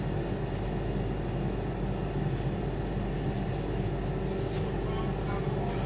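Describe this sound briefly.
Steady low machine hum made of several constant tones.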